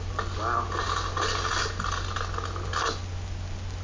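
Plastic clicks and rattles from a 1999 Nerf Ball Blaster being handled just after a shot, with one louder sharp clack about two and a half seconds in.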